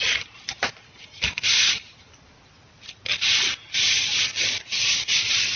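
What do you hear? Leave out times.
Hands rubbing and pressing a freshly glued watercolour-paper panel flat onto a card base: a few short paper scuffs.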